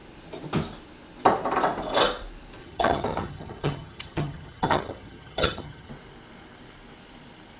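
Footsteps, suit fabric rustling and soft knocks as two people sit down on a leather sofa. It comes as a run of irregular short sounds over about five seconds, loudest near the start.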